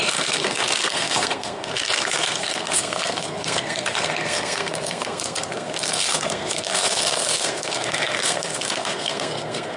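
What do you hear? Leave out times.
Packaging being handled and crinkled.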